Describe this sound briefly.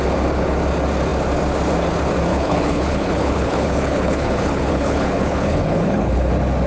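Inside a 2006 New Flyer D40i diesel city bus under way: a loud, low drone of engine and drivetrain.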